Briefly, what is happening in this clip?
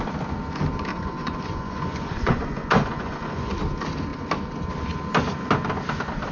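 Quail eggs being lifted out of a plastic turner rack and set down on an incubator's wire mesh floor: scattered light clicks and taps at irregular intervals, a few sharper ones, over a faint steady hum.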